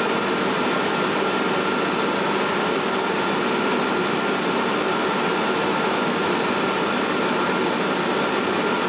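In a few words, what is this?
exhaust fan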